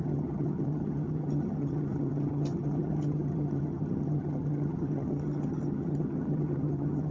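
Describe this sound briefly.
Fokker 70's rear-mounted Rolls-Royce Tay turbofan running steadily in flight, heard inside the cabin right beside the engine: a constant low drone with a strong hum.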